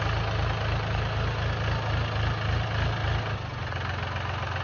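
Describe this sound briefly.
Diesel tractor and backhoe loader engines running steadily.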